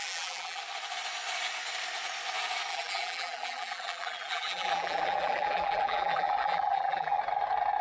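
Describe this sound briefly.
Angle grinder cutting metal with an abrasive cut-off disc: a loud, steady grinding hiss.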